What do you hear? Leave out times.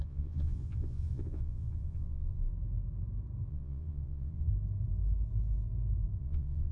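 A car driving slowly, heard inside the cabin: a steady low rumble from the engine and tyres with a faint whine that drifts slowly in pitch.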